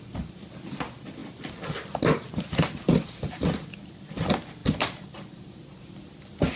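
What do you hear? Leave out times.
Cardboard box scraping, rustling and knocking irregularly as two cats wrestle in it and on top of it.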